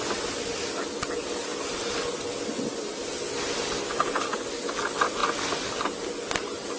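Steady background hiss with a low hum, and a few faint ticks from a hand screwdriver driving a screw through the plastic wheel-well liner to fasten a mud flap, most of them in the second half.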